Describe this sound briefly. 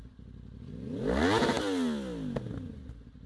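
Yamaha R1's crossplane inline-four engine free-revving through Akrapovic carbon mufflers.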